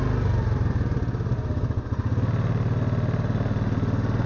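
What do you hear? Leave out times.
Quad bike engine running at fairly steady revs.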